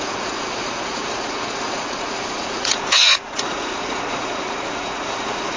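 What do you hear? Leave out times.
Steady in-cab noise of a vehicle driving at about 110 km/h on a wet motorway: engine and tyre noise without change.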